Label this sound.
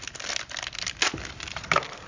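plastic bag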